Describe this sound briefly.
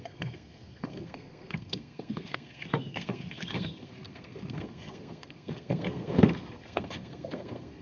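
Hollow knocks and thumps on an old aluminum boat's hull as a man steps into it from the dock and moves about inside.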